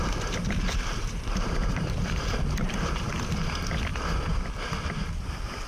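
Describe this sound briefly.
Wind buffeting the camera microphone while mountain bike tyres roll over a leaf-covered dirt trail, with scattered sharp knocks and rattles from the bike over the bumps.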